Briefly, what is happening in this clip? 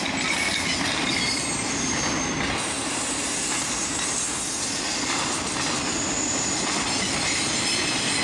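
Ringling Bros. circus train of loaded flatcars rolling past close by: steel wheels clattering steadily over the rail joints.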